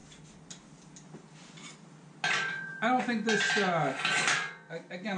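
Metal hand tools clinking and clattering against each other, with a ringing metallic tone; light clicks at first, louder from about halfway through, where a man's voice comes in over it.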